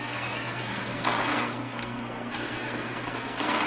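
Drill press motor running with a steady hum while the bit cuts into metal, with two louder stretches of cutting, about a second in and again near the end.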